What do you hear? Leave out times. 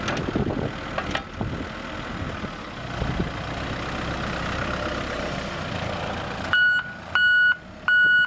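Volvo BL70 backhoe's 4.8 L diesel engine running.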